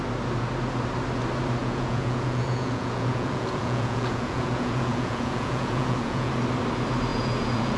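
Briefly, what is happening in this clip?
Stationary electric commuter train at the platform, its onboard equipment giving a steady low hum.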